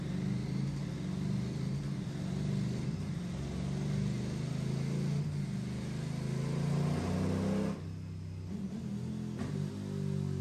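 2018 KTM 1290 Super Duke R's 1301 cc V-twin, breathing through a full Akrapovic race exhaust and an airbox-less DNA intake, pulls up through the revs under load on a roller dyno, rising steadily for about eight seconds. The throttle then shuts and the engine drops back to lower revs.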